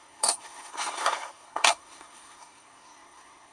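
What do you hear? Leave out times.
Metal pieces handled and set down on a wooden workbench around a car brake disc.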